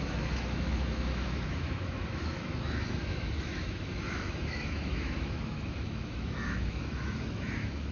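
Steady low rumble of city traffic, with short bird calls repeating several times from about two and a half seconds in.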